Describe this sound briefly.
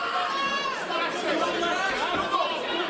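Crowd of spectators in a large hall talking and calling out, many voices overlapping at once.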